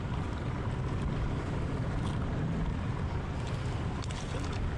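Steady wind buffeting the microphone over choppy water around a small boat in rough conditions, with a faint click or two near the end.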